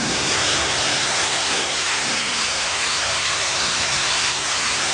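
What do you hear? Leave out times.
Steady rushing of running water, with splashing from a young elephant playing in an inflatable paddling pool.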